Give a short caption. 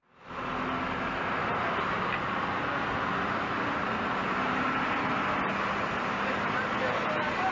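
Roadside traffic sound of motor vehicle engines mixed with people talking, broken by two abrupt cuts.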